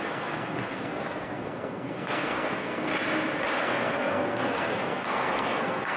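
Ice hockey rink noise: a dense wash of game and crowd sound with scattered thuds and clacks of pucks, sticks and boards. It gets suddenly louder about two seconds in.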